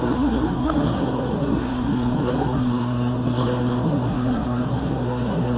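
Steady, unchanging low engine drone, typical of the Valley View Ferry's diesel boat idling across the river.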